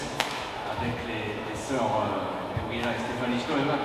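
Badminton racket striking the shuttlecock, one sharp crack about half a second in, over a steady background of voices in the hall.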